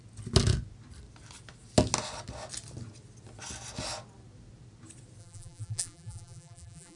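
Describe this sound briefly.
Scattered clicks, taps and short rustles as craft tools and materials are handled and set down on a glass-topped worktable, among them a hot glue gun and a bamboo stick.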